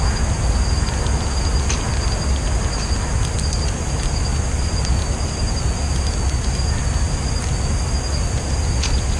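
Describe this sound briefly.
Steady, high-pitched chorus of evening insects running throughout, with scattered faint clicks over a low background rumble.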